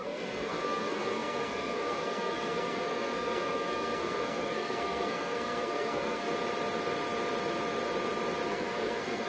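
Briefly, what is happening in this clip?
H&L MMA120 inverter welder switched on.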